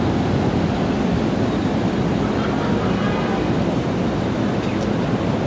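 Steady city street traffic noise, with a car passing close by.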